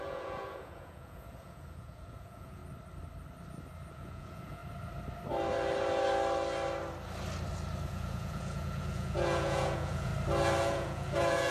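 Diesel freight locomotive air horn sounding a chord in five blasts as the train approaches: one at the start, a longer one about five and a half seconds in, then three in quick succession near the end, the last the longest. Under it, the rumble of the leading GE ES44C4 locomotive and train grows louder as they near.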